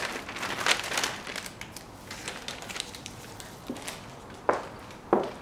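Crinkling and rustling as a comic book is handled, then a few separate light clicks and knocks near the end.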